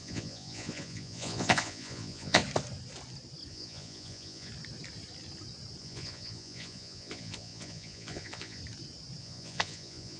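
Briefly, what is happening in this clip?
A steady high-pitched chorus of crickets, with a wood campfire crackling in sharp, scattered pops and snaps.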